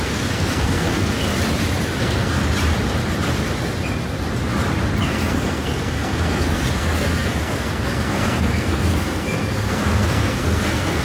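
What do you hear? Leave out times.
Freight train of tank wagons rolling past close by: a loud, steady rumble of wheels on the rails that does not let up.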